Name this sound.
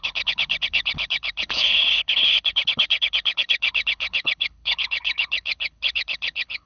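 kingfisher chick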